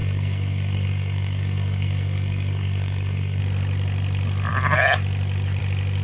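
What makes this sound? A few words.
sheep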